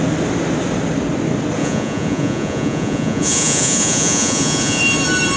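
Metro train running through the tunnel with a steady low rumble. About three and a half seconds in, the sound jumps louder as a train passes close along the platform, and a high wheel squeal of several steady shrill tones sets in and builds.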